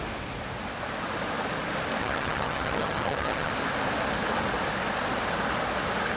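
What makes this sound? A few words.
stream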